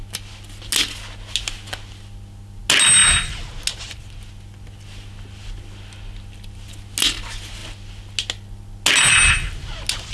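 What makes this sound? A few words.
rifle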